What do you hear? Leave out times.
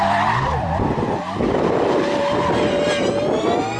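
Škoda Fabia rally car's turbocharged four-cylinder engine driven hard.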